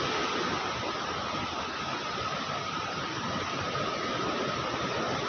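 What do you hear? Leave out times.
Steady rushing noise of a waterfall, with a thin steady whine above it.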